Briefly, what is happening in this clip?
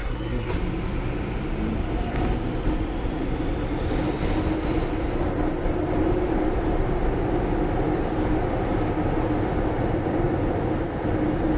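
Metro-Cammell M-Train subway car.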